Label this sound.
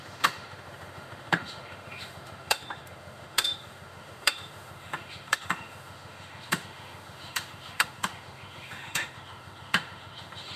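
meat cleaver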